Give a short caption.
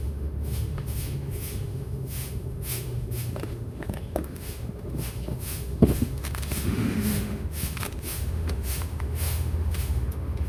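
Leather slipper being hand-stitched.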